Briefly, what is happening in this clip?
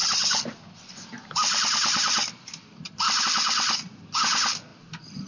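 Airsoft electric gun firing on full auto in four bursts of rapid shots.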